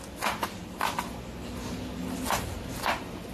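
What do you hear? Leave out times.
Chef's knife chopping onion and pepper on a plastic cutting board.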